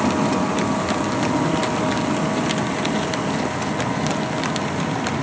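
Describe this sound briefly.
HO scale model freight train running past, a steady hum with its wheels clicking over the rail joints.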